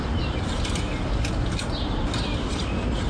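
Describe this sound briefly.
Outdoor ambience of scattered short bird chirps over steady low background noise.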